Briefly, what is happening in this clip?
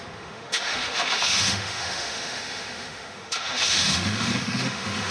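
Chevrolet Monte Carlo SS engine with a Holley 600 carburettor being started.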